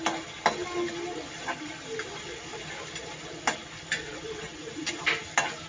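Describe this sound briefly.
Flat metal spatula stirring a sizzling spiced masala in a metal kadai, with about ten sharp, irregular scrapes and knocks of metal on metal over a steady frying sizzle.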